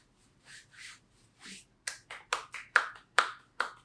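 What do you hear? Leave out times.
Rhythmic percussive massage strikes of hands on a client's leg, making sharp clapping pops.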